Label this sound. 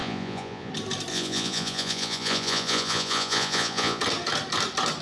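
metal tools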